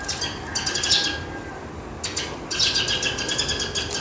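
Birds chirping in two quick, high-pitched runs of rapid repeated notes: one in the first second or so, the other from a little past two seconds in.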